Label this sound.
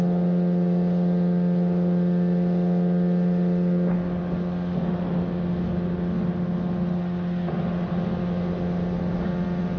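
boat engine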